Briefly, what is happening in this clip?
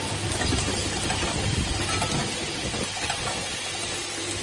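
Automatic hinge assembly machine running: a steady machine hum with hissing air and a dense, rapid clatter of clicks from its pneumatic stations and parts feed.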